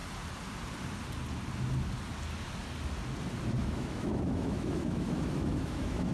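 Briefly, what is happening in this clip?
Rolling thunder rumbling over steady rain.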